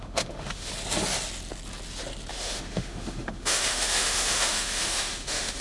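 Clicks and handling rustle inside a car, with a loud, even rushing hiss over the last two seconds.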